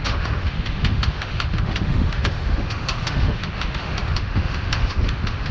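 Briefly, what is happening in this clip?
Wind rumbling on the microphone and water rushing along the hull of a small sailboat under way.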